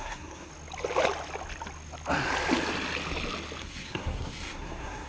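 Pond water splashing and sloshing as a mesh fish landing net is dunked and swished in it to rinse it, in irregular bursts with a longer stretch of running, dripping water after about two seconds.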